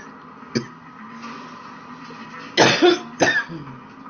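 A person coughing a few short times: two light coughs near the start and a louder cluster about three seconds in.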